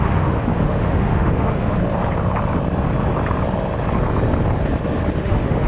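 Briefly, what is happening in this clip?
Motorcycle engine running on the move, with rushing road and wind noise.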